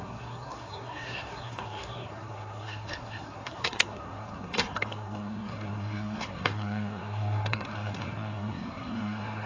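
Sharp clicks and taps of hand work on an RV door latch's metal hardware, over a low, steady engine-like hum that grows louder in the middle. A bird chirps briefly twice near the start.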